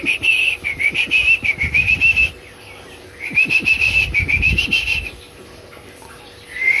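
Sooty-headed bulbul singing: two long phrases of quick, wavering notes, then two short calls near the end.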